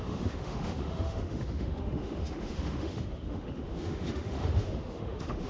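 Water rushing and splashing along the hull of a sailboat under way, with wind buffeting the microphone.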